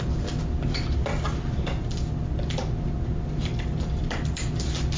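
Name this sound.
taps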